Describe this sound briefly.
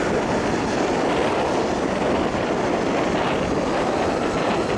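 The two GE90 turbofan engines of a Boeing 777-200 running at taxi power: a steady rushing rumble.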